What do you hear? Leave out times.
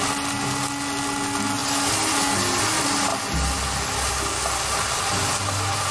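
Kimchi sizzling in hot oil in a nonstick frying pan, a steady hiss.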